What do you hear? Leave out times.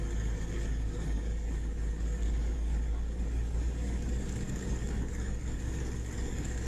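Engine and road noise inside a moving vehicle's cabin: a steady low rumble without breaks.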